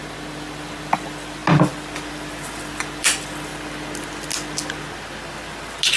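Scattered sharp clicks and taps of a metal spoon against glass and ceramic bowls and against an eggshell, ending in a short cluster of cracks as the shell is broken apart.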